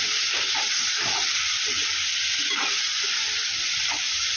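Sliced shernya pieces sizzling in hot oil in a kadhai while being stirred, the spatula scraping the pan a few times at uneven intervals over a steady sizzle.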